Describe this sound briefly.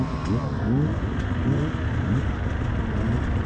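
Several enduro motorcycle engines revving and accelerating at once, overlapping, their pitch rising again and again as the riders open the throttle.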